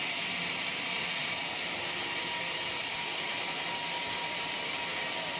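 Vertical band sawmill ripping a waru (hibiscus) log: a steady, loud hiss of the band blade cutting through the wood over the machine's running drive, with a thin steady whine.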